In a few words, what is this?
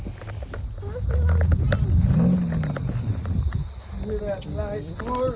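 child voice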